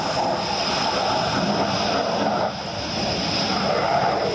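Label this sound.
jet engine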